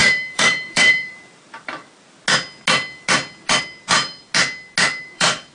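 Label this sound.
hammer and anvil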